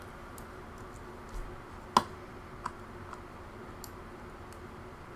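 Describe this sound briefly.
Scattered clicks of a computer mouse and keyboard.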